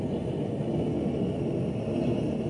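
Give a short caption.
Steady low rumble, even and unbroken, with no hammer strikes or other distinct events.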